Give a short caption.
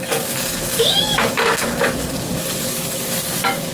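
Seafood and spring onion pancake sizzling in a frying pan, with a spatula scraping and knocking against the pan several times as the pancake is worked loose and slid out.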